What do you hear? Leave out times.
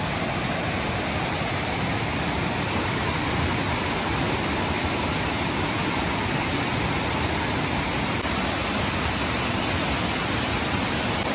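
Steady rush of a jungle river tumbling over boulders.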